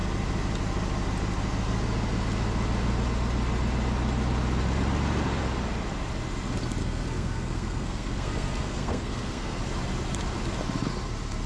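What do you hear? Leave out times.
A four-wheel-drive vehicle's engine running as it drives through deep snow in 4x4, with the tires churning through the snow. The engine note shifts a few times.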